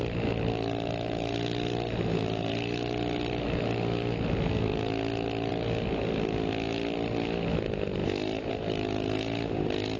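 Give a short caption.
Trial motorcycle engine running under throttle, its pitch rising and falling as the rider opens and closes the throttle.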